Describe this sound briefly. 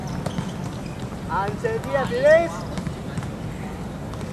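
Footballers shouting calls to each other during play, with thuds of the ball being kicked and bouncing on a hard court.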